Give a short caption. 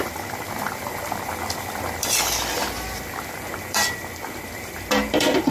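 Curry simmering in a metal wok, bubbling steadily.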